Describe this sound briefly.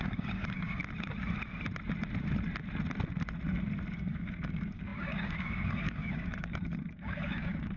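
Traxxas RC car's motor whining up and down with the throttle over a heavy rumble of the chassis and tyres on grass and gravel, heard from a camera mounted on the car's roof.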